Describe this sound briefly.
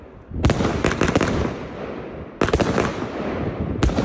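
Lesli Prezident Piro, a 25 mm, 144-shot fireworks cake, firing its shells upward in rapid salvos.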